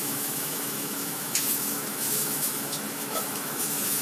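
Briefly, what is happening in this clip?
Meat frying in oil and fat in a stainless steel skillet over a gas burner, sizzling steadily, with a few light clicks scattered through it.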